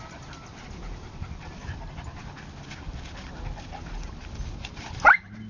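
Two dogs, a Great Pyrenees and a black curly-coated dog, play-wrestling, with steady panting and scuffling. A little past four and a half seconds in, one of them gives a single short yelp that rises sharply in pitch.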